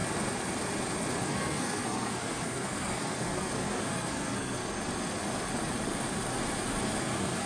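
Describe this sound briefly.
Steady aircraft engine noise with a thin high whine over a dense rush.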